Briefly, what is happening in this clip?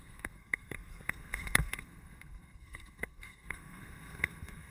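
Mountain bike riding over a dry dirt and gravel trail: steady tyre noise on the loose surface, broken by frequent sharp rattles and knocks as the bike jolts over stones and ruts.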